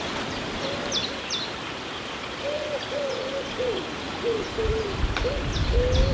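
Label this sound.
pigeon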